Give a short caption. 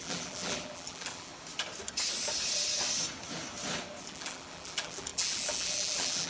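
PBW580S twin-loop wire binding and punching machine running.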